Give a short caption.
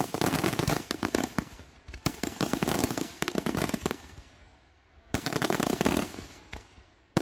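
Daytime fireworks: aerial shells bursting in a long series of volleys.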